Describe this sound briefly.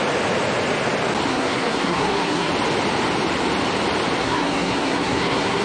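Mountain river rushing over rocks and boulders: a steady, loud rush of white water.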